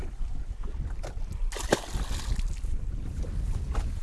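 Wind buffeting the camera's microphone in a steady low rumble, with water sounds around the boat and a couple of light knocks near the middle.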